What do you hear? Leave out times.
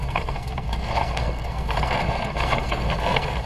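Ford Fiesta 1.2's engine running hard under racing load, heard from inside the cabin, with a steady low rumble and many small clicks and knocks from the rough dirt surface.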